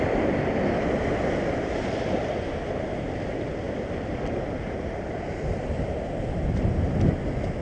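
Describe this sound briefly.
Sea surf washing and foaming over a rocky lava shore, swelling and easing as the waves come in. Wind rumbles on the microphone.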